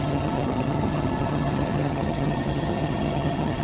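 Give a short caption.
Helicopter engine and rotor noise heard from inside the cabin in flight: a steady, loud drone with a constant whine over it.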